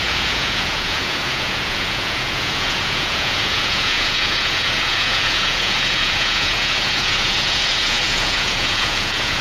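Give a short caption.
Heavy rain falling steadily as a dense hiss.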